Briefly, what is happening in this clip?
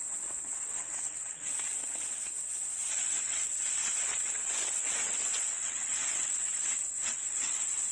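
Insects keeping up a steady, high-pitched shrill chorus.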